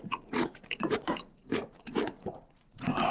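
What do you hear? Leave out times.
Close-miked mukbang eating sounds.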